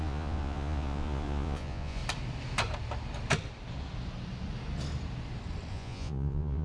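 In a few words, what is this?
car wheel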